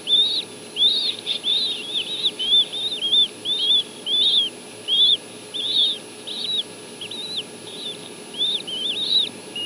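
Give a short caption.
Bald eagle chicks begging during a feeding.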